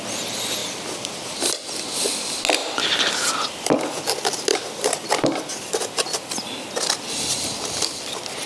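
A handful of sharp metallic clicks and taps, spread out with gaps between them, with faint scraping, as the sheet-metal band clamp around an old starter motor's housing is loosened and slid off to uncover the brushes.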